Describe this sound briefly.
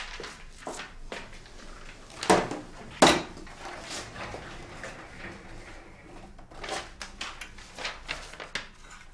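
Clatter of objects being handled: a steady string of small clicks and knocks.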